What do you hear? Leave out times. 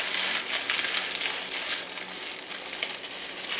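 Ritz crackers being crushed inside their plastic sleeve: crinkling wrapper and crunching crackers as the crumbs are poured out.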